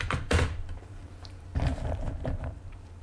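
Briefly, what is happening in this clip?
Typing on a computer keyboard.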